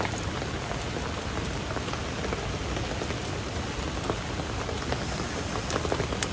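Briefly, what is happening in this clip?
Steady rain falling, with many sharp ticks of single drops scattered through it.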